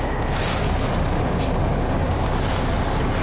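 HGV diesel engine idling, heard inside the cab as a steady low rumble while the lorry waits at red lights.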